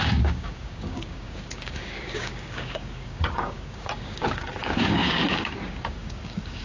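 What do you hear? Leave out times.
Foil packet and plastic packaging crinkling and rustling in bursts as it is handled, with sharp clicks and knocks of a plastic food tray.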